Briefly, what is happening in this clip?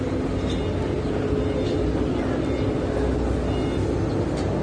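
Steady low outdoor rumble, like city traffic, with faint voices in the background.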